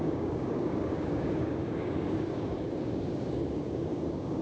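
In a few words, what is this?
ocean surf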